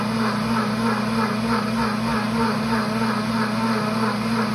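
Pampered Chef cooking blender running its heated self-clean cycle, the motor spinning the blades through soapy water. A steady motor hum with an even pulsing churn about three times a second.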